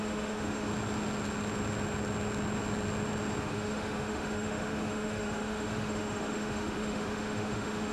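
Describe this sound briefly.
Engine and propeller of a small propeller-driven aircraft, heard from a camera on board: a steady drone over rushing wind noise.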